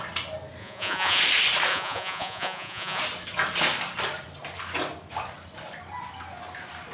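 Bucket bath: water scooped from a bucket with a plastic dipper and poured over the body, splashing in several pours, the longest and loudest about a second in.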